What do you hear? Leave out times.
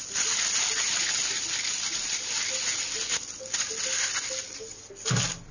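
Plastic-gloved hands pulling and rolling soft yeast dough, a continuous rustling handling noise.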